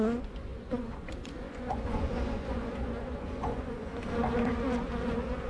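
Honey bees from an open hive buzzing in a steady hum, with a sharp louder swell just after the start and smaller swells a little later.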